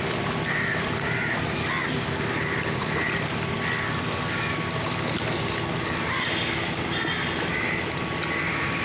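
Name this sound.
crow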